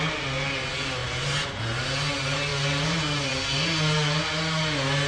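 Off-road dirt bike engines revving and dropping back again and again, working hard to climb a steep slope.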